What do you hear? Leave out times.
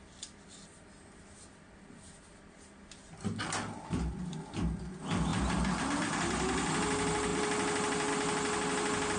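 FORTEVER multi-needle computerized embroidery machine.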